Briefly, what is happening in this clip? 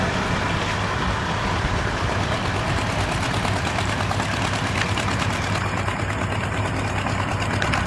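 Toyota four-wheel drive's engine running hard as it tries to drive through deep mud, with wheelspin throwing mud and water.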